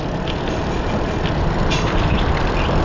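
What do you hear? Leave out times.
Wind rushing over an action camera's microphone on a moving bicycle.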